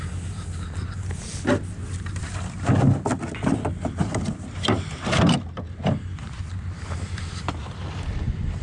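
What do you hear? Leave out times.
Clicks, scrapes and rattles of a metal tripod being set up and a rotating laser level fitted onto it.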